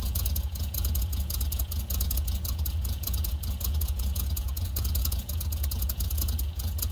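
Chevrolet 454 big-block V8 in a 1977 C10 pickup idling steadily with a deep, low rumble.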